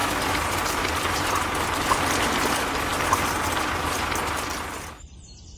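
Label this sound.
toy motor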